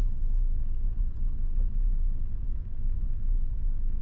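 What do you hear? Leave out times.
Toyota Land Cruiser 70's 1HZ straight-six diesel engine running while the truck is driven on a dirt road.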